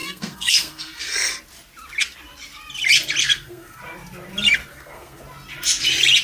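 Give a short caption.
Zebra finches calling: a string of short, high calls coming in clusters.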